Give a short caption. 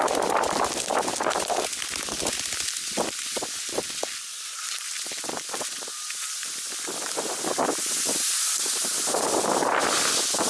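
Footsteps and rustling through dry pine needles, twigs and low brush, coming in irregular bursts with scattered crisp snaps and quieter gaps between them.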